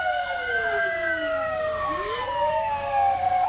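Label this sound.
siren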